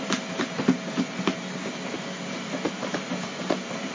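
Catfish pieces and fish breading being shaken in a lidded plastic breader bowl: an uneven rattling of knocks and clicks, several a second, as the food hits the plastic walls.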